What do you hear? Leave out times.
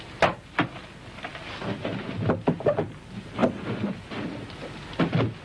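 Gunfire in an exchange of shots: about ten sharp reports at uneven intervals, each trailing off in a low rumble.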